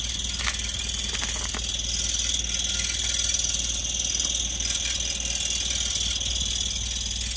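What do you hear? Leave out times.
2003 Toyota Yaris idling, with a steady high-pitched chirping squeal over the low engine hum, heard from under the car at the rear; the owner does not know its cause.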